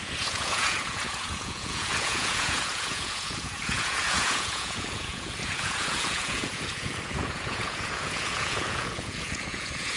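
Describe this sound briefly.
Small sea waves washing in over a sandy shore in shallow water.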